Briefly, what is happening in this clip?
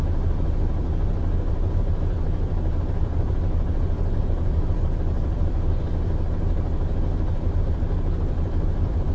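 MAN Lion's Coach diesel engine running at a steady speed, a low, even drone that does not rise or fall.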